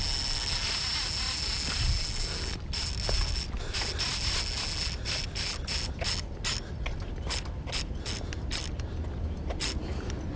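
Baitcasting reel's drag giving line to a heavy hooked fish, which the angler takes for a big stingray: a steady high whine, then rapid irregular clicks that come thicker from about two and a half seconds in.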